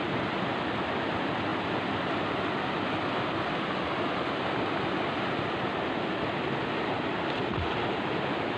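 Waterfall pouring down a rock face into a pool: a steady rush of falling water, with one brief knock about seven and a half seconds in.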